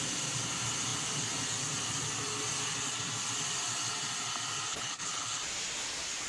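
High-pressure groundwater jetting in through a leaking segment joint in a segmentally lined tunnel, a steady hiss. The water is forced in under about 40 metres of water head.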